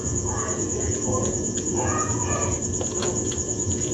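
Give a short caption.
A steady, rapidly pulsing high-pitched insect trill, like a cricket's, runs throughout.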